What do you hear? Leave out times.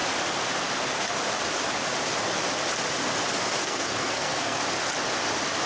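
Steady rushing of water along the hull of a boat under way on a canal, with no break through the whole stretch.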